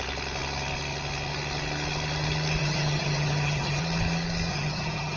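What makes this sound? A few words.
diesel exhaust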